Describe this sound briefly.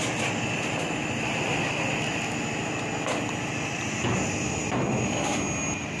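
Long steel rebar rods being hauled up onto a roof slab's formwork, metal scraping and clanking against metal.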